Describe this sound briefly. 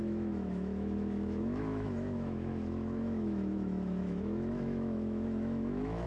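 Turbocharged twin-cylinder engine of a Polaris RZR Turbo S-based tube-chassis buggy, heard from the cockpit while driving a dirt trail, its revs rising and falling again and again as the throttle is worked on and off.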